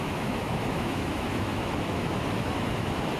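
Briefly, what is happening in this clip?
Steady rush of wind buffeting the microphone of a wing-mounted camera on a flexwing microlight trike in flight, with the trike's engine and pusher propeller droning underneath.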